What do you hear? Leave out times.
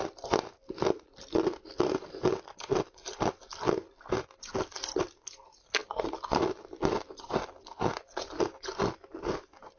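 Pieces of sweet ice bitten and crunched between the teeth, close to the microphone.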